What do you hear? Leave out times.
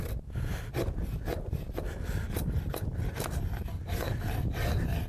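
A hand-forged draw knife shaving a length of wood, the blade scraping along the grain in quick repeated strokes as it takes off shavings.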